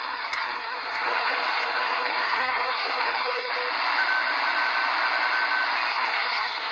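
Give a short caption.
Grundig G5 shortwave radio's speaker in single-sideband mode on the 40-metre amateur band: steady static hiss with Morse code signals beeping through it, their pitch shifting as the radio is tuned.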